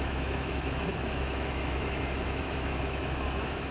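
Coach bus engine idling at the curb: a steady low rumble with an even hiss over it.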